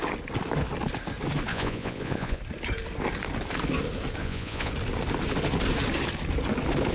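Commencal Meta HT hardtail mountain bike descending a rocky trail: tyres rumbling over dirt and stones, with a constant clatter of small knocks and rattles from the bike, and wind on the microphone.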